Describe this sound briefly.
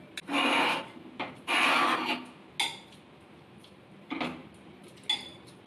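A metal spoon and a metal spatula clinking and scraping against a bowl and a pan while a soft sweet mixture is scraped out and pressed flat. The clinks are sharp and irregular.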